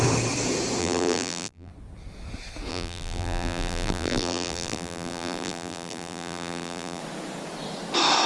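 Mountain bike riding on a dirt trail: a loud rush of tyre and wind noise at the start that fades away, then a steady low rumble of riding, with short louder whooshes about halfway through and near the end.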